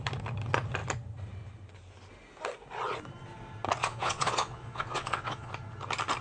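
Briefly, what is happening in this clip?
Wooden coloured pencils clicking and clattering against each other as they are handled and sorted, in quick runs of light taps.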